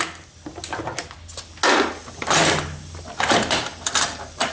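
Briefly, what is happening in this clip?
A power tool rattles in short quick bursts.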